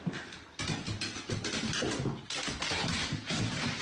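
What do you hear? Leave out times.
A small dog's claws and paws tapping quickly on hardwood stairs as it scrambles up them, a rapid run of clicks with a couple of sudden jumps in loudness.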